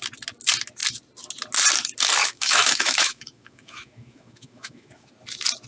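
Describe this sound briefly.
Trading-card pack wrappers being torn open and crinkled in a series of separate bursts, with the cards handled between them.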